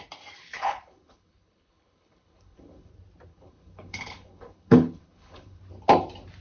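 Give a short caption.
Clatter of a plastic spoon and dishes.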